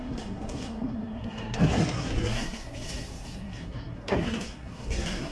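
City bus engine running steadily, with two brief louder noises about two and a half seconds apart.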